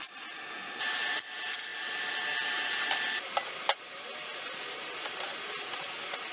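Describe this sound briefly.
Square steel tubing being handled at a chop-saw bench: sharp metal clanks and knocks.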